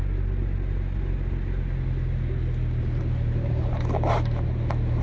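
A 4x4 vehicle's engine running with a steady low drone as it drives through a shallow river crossing, with water rushing and splashing around the wheels; a few sharper splashes or knocks come about four seconds in.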